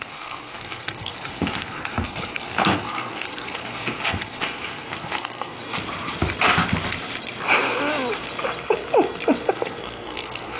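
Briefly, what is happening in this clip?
A puppy playing with and chewing a small cat toy: scattered light knocks, taps and rustles.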